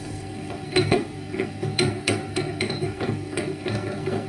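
Light metallic clicks, about three a second and unevenly spaced, from the ridged steel sleeve of a drill-press chuck being turned and handled by hand in a vise's padded jaws.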